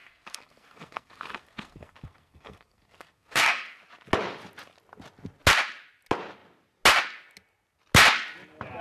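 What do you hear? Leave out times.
Smith & Wesson Model 1 tip-up revolver in .22 Short, fired one shot at a time with a pause between shots for cocking the single action.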